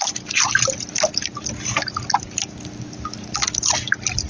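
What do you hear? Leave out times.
Irregular light clicks, taps and small splashes: water lapping at a small outrigger boat while a hand fishing line is worked, over a faint steady low hum.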